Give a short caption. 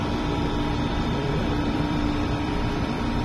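A steady machine hum with a few constant tones over a low noise, holding level without change.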